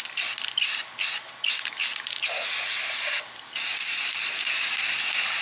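Aerosol can of spray paint hissing in a quick run of short bursts, then two longer sprays of about one and two seconds, then short bursts again near the end.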